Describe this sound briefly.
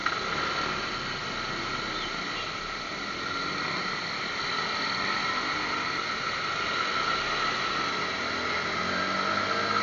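Motorcycle engine running under steady wind and road noise, heard through a helmet-mounted action camera's microphone.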